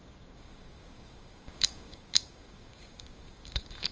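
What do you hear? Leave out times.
Small sharp clicks and taps of nail tools and nail tips being handled.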